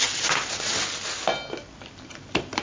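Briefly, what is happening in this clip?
Plastic wrapping film being torn and crinkled off new white lidded food containers, in two longer spells, with a few sharp knocks as the containers and lids are set down on a wooden table.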